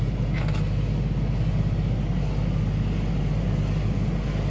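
Sailboat's inboard engine running steadily under way, a constant low drone.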